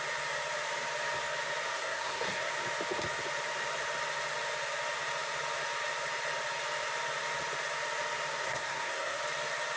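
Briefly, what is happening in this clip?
Steady cooling-fan noise with a thin steady whine from a Svarog REAL ARC-315 welding inverter running under load at about 120 A. A few light clicks sound now and then.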